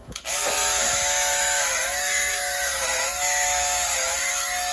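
Electric hair clipper switched on about half a second in and running steadily as it is pushed through thick curly hair, its hum dipping slightly in pitch now and then.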